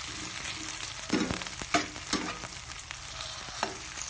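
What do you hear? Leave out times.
Sliced red onions and garlic sizzling in hot cooking oil in a frying pan while being stirred, with frequent sharp clicks and scrapes of the spatula against the pan. This is the sauté of the garlic-and-onion base.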